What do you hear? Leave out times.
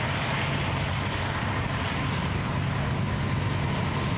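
CN freight train passing close by. Four diesel-electric locomotives (GE C44-9W, C40-8, C40-8M and EMD SD75I) run past with a steady low engine drone and a whine that drops slightly in pitch.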